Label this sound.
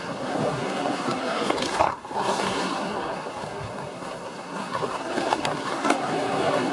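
sea waves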